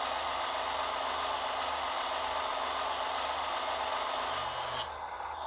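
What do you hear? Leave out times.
Hydraulic pump of a scale RC truck-mounted loading crane whirring steadily.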